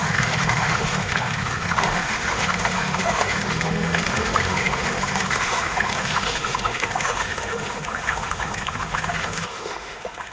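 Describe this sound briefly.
Fast-forwarded sound of a screwdriver undoing the screws on a plastic laptop bottom case, with handling of the case: a dense, continuous crackle of small clicks and scrapes. It starts and stops abruptly.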